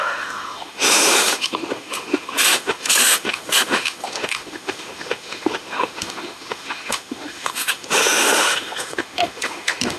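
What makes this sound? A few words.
noodle slurping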